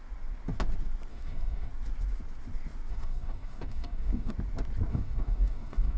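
Damp cloth wiping and rubbing against the inside walls of a cabinet-type UV sterilizer, with scattered short knocks and scrapes against the cabinet, over a steady low rumble.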